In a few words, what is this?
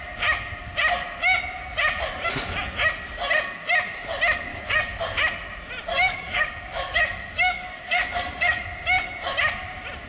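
dog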